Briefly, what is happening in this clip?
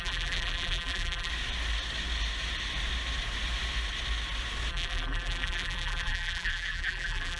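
Racing kart engine heard from an onboard camera at full race pace.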